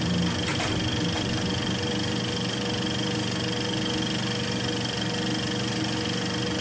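A steady, machine-like hum holding several constant tones over a bed of noise, unchanging throughout.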